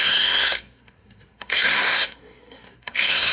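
Bosch 12-volt cordless driver spinning in three short runs, each under a second, with a high motor whine that rises as each run starts, as it backs out the small screws holding the cover on a Walbro carburetor.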